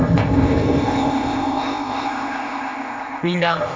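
Low sustained trailer drone of held tones, with a short sharp hit about half a second in; the drone fades away and ends around three and a half seconds in, when a man starts speaking.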